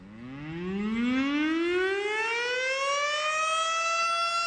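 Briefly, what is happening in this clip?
Federal Signal STH-10 electromechanical outdoor warning siren sounding a test.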